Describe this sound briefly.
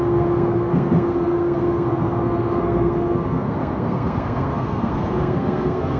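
Running noise of an Odakyu 2000 series electric commuter train heard from inside the carriage.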